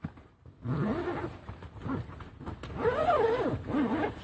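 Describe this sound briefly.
A tent door zipper being opened in several pulls, a rasping that rises and falls in pitch with the speed of each pull.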